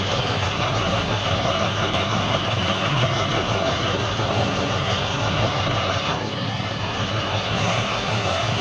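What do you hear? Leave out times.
Alsthom diesel-electric locomotive engine idling steadily.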